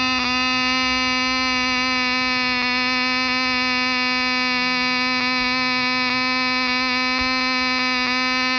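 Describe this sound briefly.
Tiny glow-plug two-stroke engine of a Cox Fokker D-7 model plane running at full speed on a test run, a steady high-pitched buzz that holds its pitch.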